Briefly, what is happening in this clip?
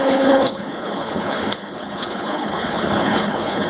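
Electric-hydraulic Brokk remote-controlled demolition robot working its hydraulics as it walks itself off a ledge on its outriggers and boom: a pitched pump whine that starts and stops.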